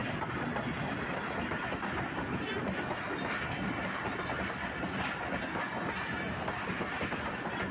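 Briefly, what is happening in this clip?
Pakistan Railways passenger train coaches rolling past at close range, steel wheels clattering over the rail joints in a loud, continuous rush of clicks and rumble.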